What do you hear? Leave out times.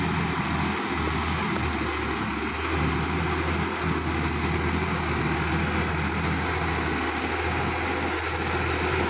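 Sonalika DI 50 tractor's diesel engine running steadily under load as its rotary tiller churns wet mud in a flooded field.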